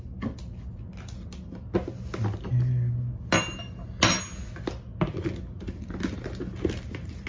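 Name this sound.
kitchen utensils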